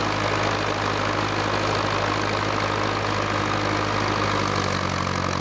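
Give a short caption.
Zetor Crystal 8011 tractor's four-cylinder diesel engine running steadily under load as it pulls a plough through the soil.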